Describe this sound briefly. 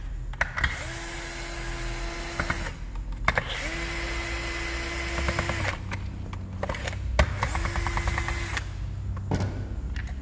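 Cordless screwdriver backing out engine screws in four short runs, each spinning up and winding down, with a few clicks of screws and tools being handled in between.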